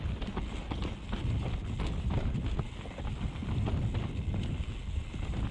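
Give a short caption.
Mountain bike riding a forest trail: tyres rolling over dirt and stones, with a continual clatter of knocks and rattles from the bike over bumps and wind buffeting the action camera's microphone.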